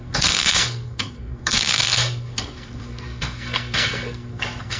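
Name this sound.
MIG welder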